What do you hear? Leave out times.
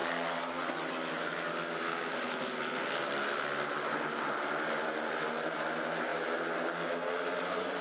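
A pack of speedway motorcycles racing at full throttle, their 500 cc single-cylinder methanol engines giving a dense, high engine note that rises and falls as the riders go through the bends.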